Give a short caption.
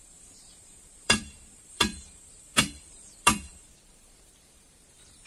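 Hammer blows on stone: a run of irregular knocks.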